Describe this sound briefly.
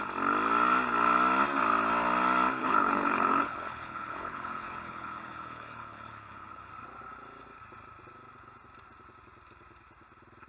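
Small off-road vehicle engine revving up and down again and again as the throttle is worked while riding.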